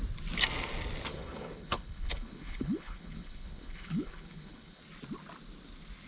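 Steady high-pitched drone of insects, with a few faint clicks and small chirps over it.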